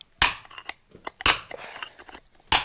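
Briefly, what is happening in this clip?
A hammer striking the head of a hand-forged stone drill, boring a hole into a block of stone.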